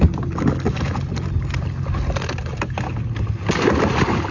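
Knocks and bumps on a small boat as a net keep bag full of fish is handled, then a splash about three and a half seconds in as the bag is lowered into the water.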